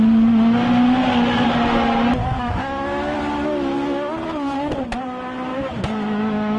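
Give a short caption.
Fiat 131 rally car's engine under hard throttle.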